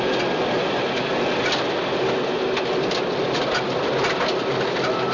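Subaru Impreza rally car flat out on a gravel stage, heard from inside the cabin: the flat-four engine drones steadily under a loud hiss of tyres on loose gravel, with many stones pinging and clattering off the underbody.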